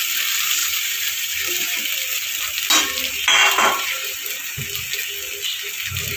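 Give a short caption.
Oil sizzling in a kadhai as soaked poha (flattened rice) is tipped onto the fried onions and peanuts and stirred in with a wooden spatula.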